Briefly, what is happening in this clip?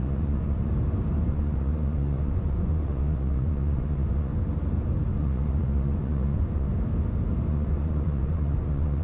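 Airbus A320 cabin noise from a window seat over the wing while climbing after take-off: steady engine drone and airflow rush, deepest in the low range, with a faint steady hum.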